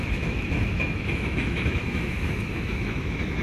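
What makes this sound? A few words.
freight train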